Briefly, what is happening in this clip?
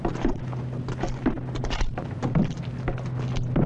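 Footsteps on a wooden platform.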